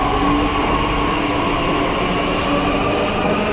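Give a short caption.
Delhi Metro train running out of an underground station: the traction motors whine with steady tones and one rising tone as it pulls away.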